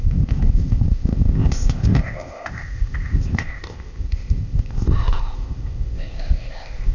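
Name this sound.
tennis ball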